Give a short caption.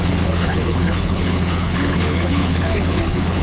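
Steady low drone of a fishing trawler's engine.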